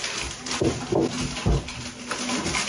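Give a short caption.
Brewed black chai tea poured from one glass mason jar into another: a steady pour whose pitch rises as the jar fills.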